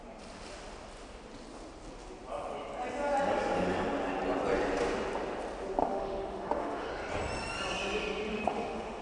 Aalst, België - Aalst station
An unpleasant atmosphere in the waiting room, with a lot of reverberation. Then on the platforms, two trains pass, one to Jette and the other towards Gent. At the end of the recording, the door closes again and ends this sound.
Aalst, Belgium, 23 February 2019